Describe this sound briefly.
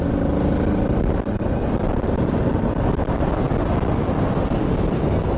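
Kawasaki Ninja 650's parallel-twin engine running under way, its pitch rising and falling with the throttle, over a heavy rush of wind.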